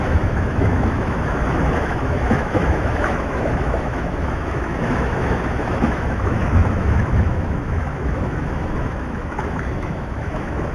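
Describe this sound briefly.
Wind rumbling on the microphone over gentle waves washing against the rocks of a breakwater.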